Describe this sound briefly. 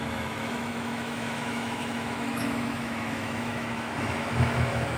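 Diesel engines of an Isuzu NPR dump truck and a Sumitomo SH130 excavator running steadily.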